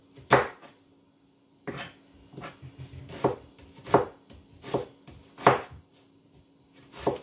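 Kitchen knife slicing a red onion on a plastic chopping board: about nine sharp knocks of the blade on the board, most under a second apart, with two short pauses.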